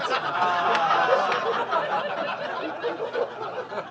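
Audience laughing and chuckling at a punchline, dying down toward the end.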